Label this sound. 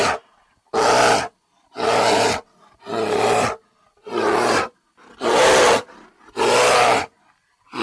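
bear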